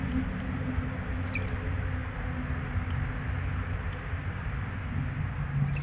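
Squirrels foraging and cracking seeds in a layer of seed hulls: scattered small clicks and crunches over a steady low background noise. A quick run of high chirps comes near the end.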